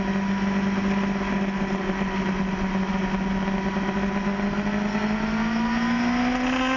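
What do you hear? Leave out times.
Triumph Daytona 675 three-cylinder race bike engine heard onboard at speed.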